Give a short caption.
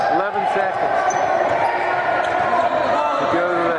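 Basketball game sound in a large gym: a ball dribbled on the hardwood floor over a steady mix of players' and spectators' voices, echoing in the hall.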